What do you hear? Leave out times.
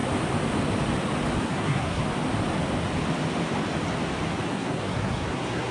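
Waterfall pouring off a rock face into the sea: a steady rush of falling water that slowly grows fainter.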